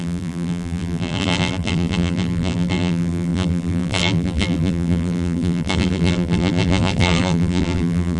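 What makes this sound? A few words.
earth tremor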